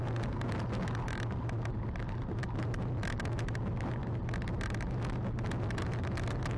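Mountain bike descending a rough singletrail at speed: a loud, steady rumble with constant rattling and clattering over the rough ground.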